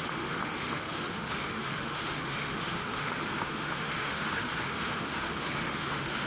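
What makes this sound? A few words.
fishing reel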